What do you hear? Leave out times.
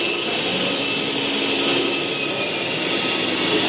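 Radio-controlled model tipper truck running steadily: a continuous, even mechanical engine-like hum.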